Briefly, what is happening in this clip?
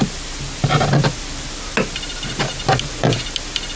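Stacks of coin tokens in clear plastic capsules being set down and shifted on a wooden tabletop: about a dozen sharp clicks and light knocks, irregularly spaced.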